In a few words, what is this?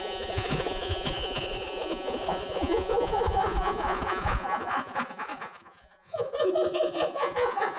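siren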